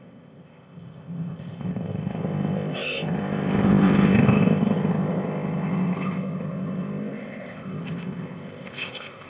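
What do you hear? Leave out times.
A motor vehicle passing along the road.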